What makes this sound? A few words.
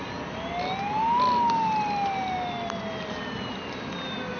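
siren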